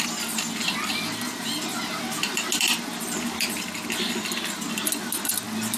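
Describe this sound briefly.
Small sharp clicks and taps of a screwdriver and metal hard-drive parts being handled.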